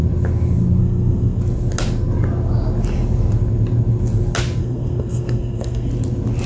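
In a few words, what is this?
drill pen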